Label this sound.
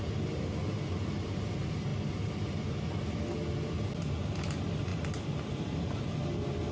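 boiling water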